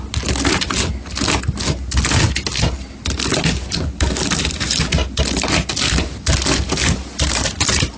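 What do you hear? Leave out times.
Hands pressing, poking and stretching slime filled with small beads, giving a dense irregular run of sticky crackles, clicks and small pops.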